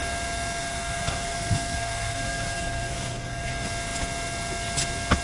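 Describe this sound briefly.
A steady electrical hum with a thin high whine, with a few brief soft rustles and faint ticks over it.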